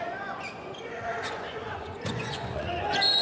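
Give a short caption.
Volleyball rally in a large indoor hall: several sharp strikes of the ball over a steady murmur of crowd voices.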